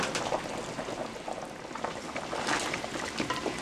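Pepper-and-vegetable sauce with crabs bubbling at a boil in a metal pot, with two light clicks.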